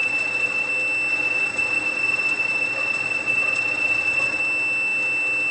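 Multimeter's continuity beeper giving one steady high-pitched beep while its probes are across a washing-machine motor winding: the low resistance of the coil, about 5 ohms, sets it off.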